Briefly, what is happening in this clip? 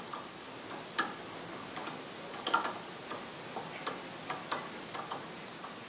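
Light metallic clicks and ticks at irregular intervals from a tap handle turning a Time-Sert insert driver, which is driving a tapered thread insert into a stripped head-stud hole and locking it into the cylinder's wall. The turning gets tougher as the insert is expanded into the wall.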